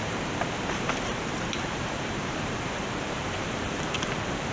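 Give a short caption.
A few faint, scattered clicks and taps as gloved hands pick a spent bullet out of a chunk of ice, over a steady hiss.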